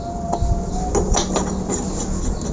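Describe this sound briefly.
Light metallic clicks and clinks of hand work on an air compressor head as its hex valve-cover plugs are threaded in by hand.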